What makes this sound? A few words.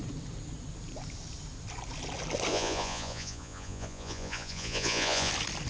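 fish splash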